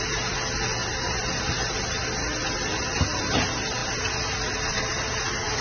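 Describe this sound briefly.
Steady electrical hiss with a low mains hum.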